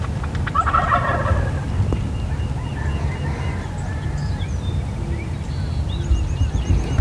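Wild turkeys gobbling faintly in the distance from the roost. The clearest gobble comes about half a second in, and fainter calls follow.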